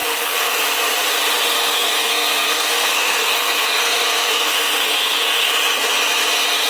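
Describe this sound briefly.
Vacuum cleaner running through a homemade cyclone separator while it sucks up table-saw sawdust: a loud, steady rushing hiss over the motor's steady hum.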